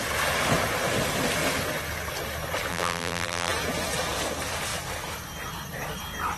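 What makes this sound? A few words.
water splashing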